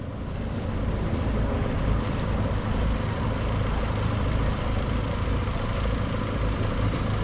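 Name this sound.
traffic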